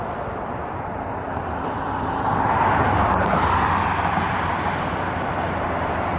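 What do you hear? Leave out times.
Jet airliner on final approach, its engine noise building steadily as it comes closer.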